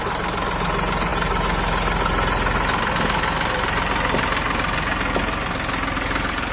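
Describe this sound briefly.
Massey Ferguson 241 DI tractor's three-cylinder diesel engine running steadily while working under the weight of a full rear loader bucket.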